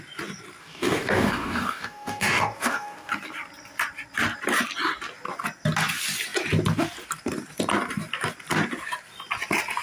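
Cardboard shipping box being opened by hand: packing tape picked at, torn and cut with a blade, and the cardboard flaps scraping and rustling, in irregular rasps and sharp clicks.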